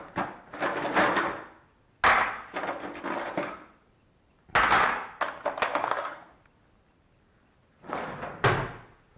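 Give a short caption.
Wooden cutting board knocked about on a kitchen table, and a cutlery drawer rummaged with knives and utensils clattering: several loud bursts of knocks and rattles, each starting with a sharp knock.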